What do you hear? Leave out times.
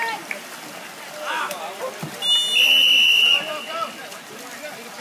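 Scattered voices calling out around a canoe polo game.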